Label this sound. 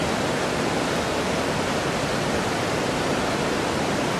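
rain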